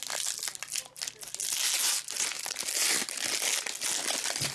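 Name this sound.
foil wrapper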